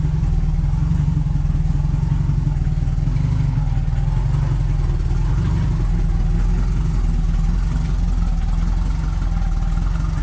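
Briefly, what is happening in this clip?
A 1978 Volkswagen bus's air-cooled flat-four on a cold start after sitting a week.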